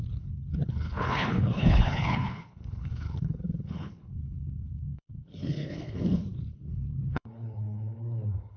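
Recorded dinosaur roars and growls from a Google 3D augmented-reality armoured dinosaur model: a run of separate loud calls of a second or two each. About seven seconds in comes a lower, steadier call that holds one pitch.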